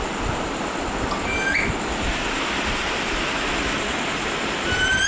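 Pet green parakeet giving two short, rising whistled calls, one about one and a half seconds in and a louder one near the end, over a steady hiss.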